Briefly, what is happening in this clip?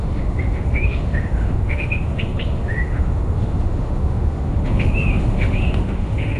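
Birds chirping on and off over a steady low background rumble.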